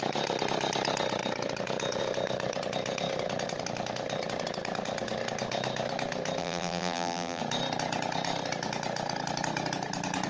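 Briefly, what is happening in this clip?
Stihl Contra Lightning chainsaw's single-cylinder two-stroke engine idling unevenly.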